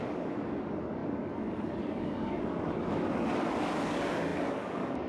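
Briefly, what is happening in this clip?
Steel roller coaster train running along its track.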